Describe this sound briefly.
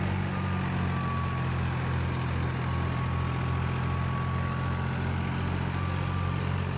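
New Holland Fiat 480 tractor's diesel engine running steadily, powering a thresher at about 1700 rpm, with a steady high whine over the engine note.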